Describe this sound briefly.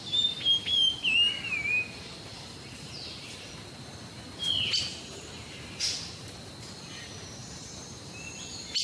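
Small songbirds chirping and calling.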